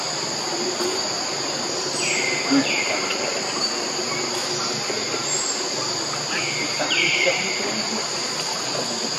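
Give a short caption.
Steady high-pitched droning of insects.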